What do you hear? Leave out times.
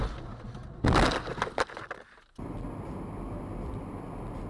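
Car crashes recorded by dashboard cameras.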